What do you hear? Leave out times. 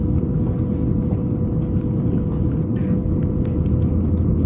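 A cat chewing soft food from a ceramic bowl.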